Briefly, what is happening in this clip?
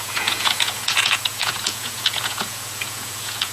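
Typing on a full-size USB computer keyboard: irregular runs of key clicks with short pauses between words, as a sentence is typed out.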